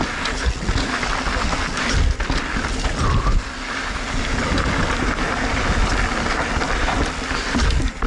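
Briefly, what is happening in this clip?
Mountain bike descending a rough, rocky trail: tyres crunching over stones and the bike clattering and knocking on the bumps, over a continuous low rumble.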